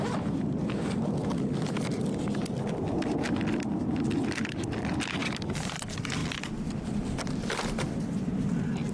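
Rustling and crackling of a small pouch being opened and handled by hand, many short irregular crinkles, over a steady low rumble.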